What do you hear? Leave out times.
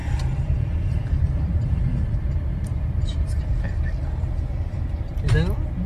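Steady low rumble of a car heard from inside its cabin.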